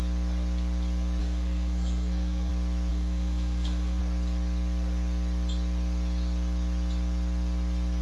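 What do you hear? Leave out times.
Steady electrical mains hum in the recording, low and buzzy.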